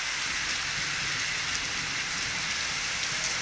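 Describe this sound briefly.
Heavy rain pouring steadily onto a wet asphalt road.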